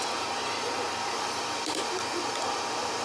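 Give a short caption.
Scattered light clicks and taps of a spatula against the bowl and a paper pint container as soft ice cream is scooped in.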